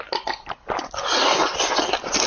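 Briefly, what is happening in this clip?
Close-up eating sounds: a mouthful of saucy noodles slurped and chewed.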